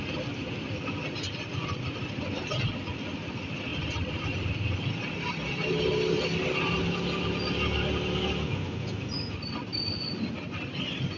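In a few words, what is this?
traffic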